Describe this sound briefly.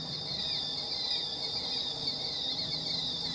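Insect chorus of crickets chirping steadily: a continuous high trill with quick, evenly repeated chirps over it.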